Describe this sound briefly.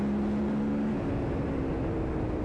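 Motorcycle engine heard from the rider's seat, pulling away and climbing in pitch.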